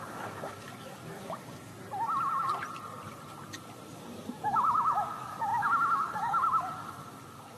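Common loons giving tremolo calls: bouts of rapid, quavering notes, one about two seconds in, several overlapping ones through the middle, and another starting at the very end.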